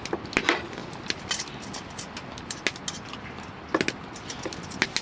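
Metal spoon clinking and scraping against a small stainless steel pot as cooked white rice is scooped out into a wooden bowl: irregular sharp clicks and knocks over a steady background hiss.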